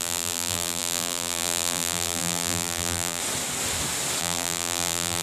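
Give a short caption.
Waterfall crashing down a rock face close to the microphone: a loud, steady rush of falling water, with irregular low buffeting on the microphone from wind or spray.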